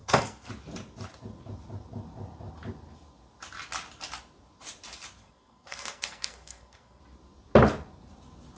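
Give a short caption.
Kitchen handling sounds as courgette slices are laid by hand into a baking-paper-lined dish: scattered clicks and soft rustles.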